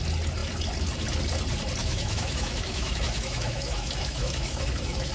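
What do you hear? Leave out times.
Steady hiss with a low hum underneath: constant background noise, with no distinct rubbing strokes standing out.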